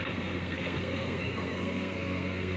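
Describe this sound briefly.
Komatsu excavator's diesel engine running steadily under load while its bucket digs into soil full of stones, with bursts of scraping clatter and knocks from rock several times.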